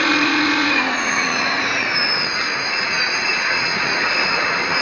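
The UMX Twin Otter micro RC plane's twin electric motors and propellers whining steadily in flight, heard from a camera mounted on the plane's belly, with air rushing past. A lower tone fades out a second or two in, leaving the high whine.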